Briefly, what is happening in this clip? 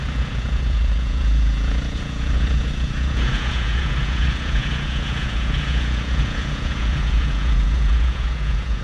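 KTM 500 EXC single-cylinder four-stroke dirt bike running under way, heard from the rider's helmet with heavy wind rumble on the microphone.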